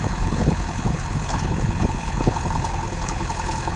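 JCB 3DX backhoe loader's diesel engine running steadily while the backhoe arm works in wet mud, with a few short knocks scattered through.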